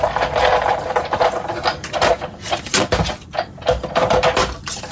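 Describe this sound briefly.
Big Shot die-cutting machine being hand-cranked.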